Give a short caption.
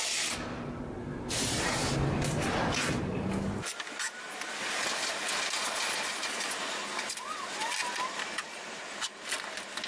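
Hands rubbing and pressing masking paper and tape along the edge of a painted wooden lid, with scattered light clicks and taps.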